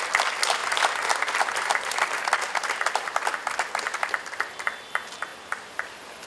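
Audience applause that thins to a few scattered claps and dies away about five and a half seconds in.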